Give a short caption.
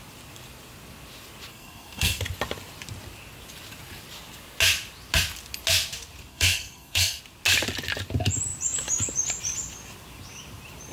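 Machete blade chopping into and splitting short lengths of green branch wood into kindling: sharp, separate chops in irregular clusters with pauses between.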